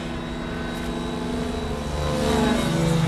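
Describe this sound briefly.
Mikado Logo 600 electric radio-controlled helicopter in flight: a steady pitched hum from its motor and spinning rotor.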